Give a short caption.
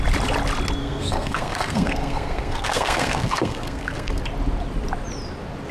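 Water splashing in short bursts as a hooked bass thrashes at the surface beside a kayak.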